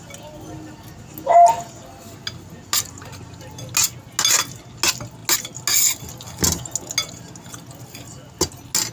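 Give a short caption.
Cutlery clinking and scraping against plates, with scattered sharp clicks and the mouth noises of people eating.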